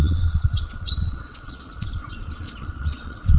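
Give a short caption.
Small birds chirping and twittering in quick, repeated calls, over gusts of wind buffeting the microphone and a faint steady high hum.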